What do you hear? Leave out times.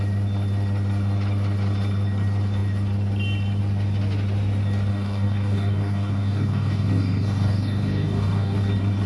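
Steady low hum of a motor vehicle engine running nearby, over street traffic noise.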